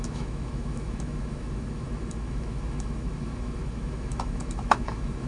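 Steady low background hum, with a few faint computer mouse clicks scattered through it and one sharper click about four and a half seconds in.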